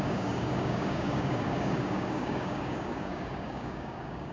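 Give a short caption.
New York City subway train moving through the station.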